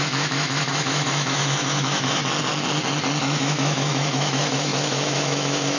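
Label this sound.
tractor engine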